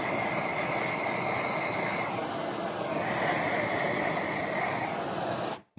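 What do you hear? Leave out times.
Handheld propane torch burning with a steady loud hiss and a whistling tone as it scorches a wooden hatchet handle.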